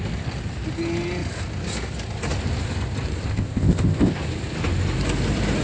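Van engine running and road rumble heard from inside the cabin while driving, with a brief louder bump about three and a half seconds in.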